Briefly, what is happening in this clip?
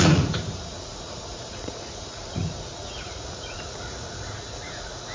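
Cordless drill driving screws through a ribbed metal roofing panel.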